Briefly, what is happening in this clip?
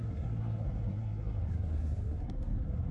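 BMW 335i's N54 twin-turbo 3.0 L straight-six accelerating hard, heard from inside the cabin. Its pitch rises through three pulls, each ending in a sudden drop at an upshift.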